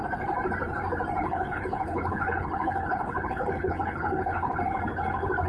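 Whirlpool Stainwash 6.2 kg top-loading washing machine running steadily in its spin-only program, near the end of the cycle.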